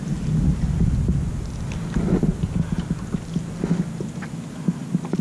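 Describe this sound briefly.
Small waves lapping and slapping against a plastic kayak hull, a scatter of soft irregular knocks over a low steady rumble.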